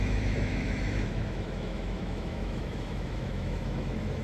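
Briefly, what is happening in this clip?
2001 CAT 432D backhoe loader's diesel engine running steadily as the machine drives about.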